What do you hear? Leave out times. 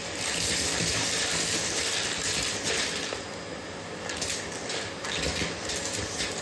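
Bosch BGS21X320 bagless canister vacuum cleaner running at full suction, with sharp clattering as Lego pieces rattle up the nozzle and hose.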